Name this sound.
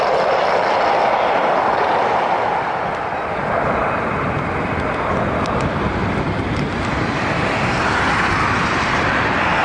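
jet engine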